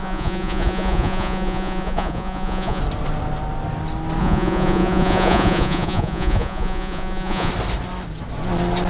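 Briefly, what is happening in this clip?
Subaru rally car's turbocharged flat-four engine heard from inside the cabin, revving hard and rising and falling in pitch through repeated gear changes and lifts, over the noise of the tyres on gravel.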